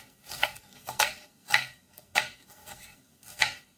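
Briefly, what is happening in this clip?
Knife slicing an onion on a wooden cutting board.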